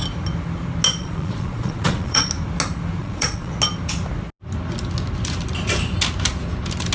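A metal spoon clinking sharply against a ceramic bowl, about six times, while tossing sliced fennel in olive oil. After a break near the middle come softer rustles and light taps as the fennel is tipped from the bowl onto baking paper.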